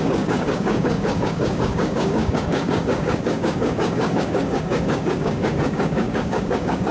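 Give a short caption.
LMS Black Five two-cylinder steam locomotive 45212 working along under steam.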